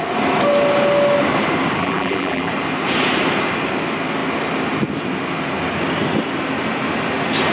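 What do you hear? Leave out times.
R62-series New York City subway train standing in the station with its ventilation and compressors humming steadily.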